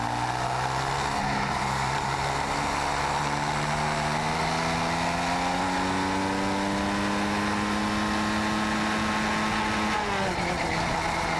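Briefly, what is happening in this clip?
Swissauto 250 two-stroke twin-cylinder kart engine at racing speed, heard onboard. Its note climbs in long pulls and falls sharply several times as the kart shifts and slows for corners.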